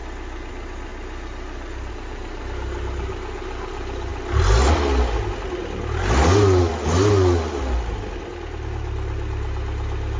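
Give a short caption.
A 1976 Toyota Celica ST's 20R four-cylinder engine idling as it warms up from a cold start.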